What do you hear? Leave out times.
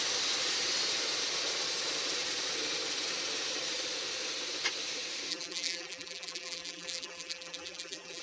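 Boss 302 V8 of a Ford F100 pickup running under way, heard from inside the cab together with road noise.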